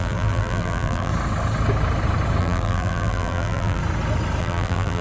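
Diesel engine of a borewell drilling rig truck idling steadily, a low, even rumble.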